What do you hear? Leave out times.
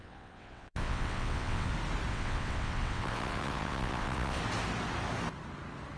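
Road traffic and car noise across several short clips that switch abruptly, among them the low hum inside a moving taxi.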